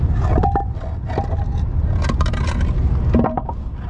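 Wooden blocks and a plywood board scraping and knocking on asphalt as they are pushed into place against a tyre: several short scrapes and knocks over a steady low rumble.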